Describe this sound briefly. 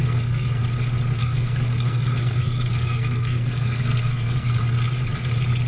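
Samsung top-load washer heard from inside its drum: a steady low motor hum as the drum spins the dry load.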